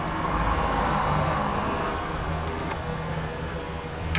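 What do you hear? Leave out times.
A car engine running steadily with a low hum.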